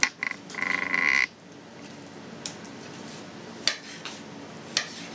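Cat meowing: a short call, then a longer steady one about a second in. A knife then taps the cutting board a few times as raw pork is sliced.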